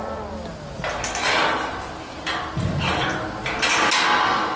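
Metal pipe gate being swung shut: a few knocks and rattles of steel, ending in one sharp metallic clank with a short ring about three and a half seconds in as it meets the latch post.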